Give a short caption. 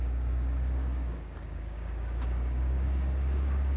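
Rock-crawling Jeep Wrangler's engine running steadily under load as it crawls up a slickrock ledge.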